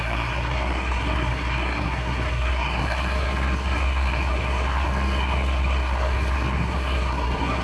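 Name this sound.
boat engine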